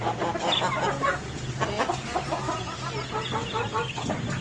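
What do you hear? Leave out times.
White Leghorn chickens clucking while they peck at chopped greens on concrete, with many short sharp pecking taps among the calls.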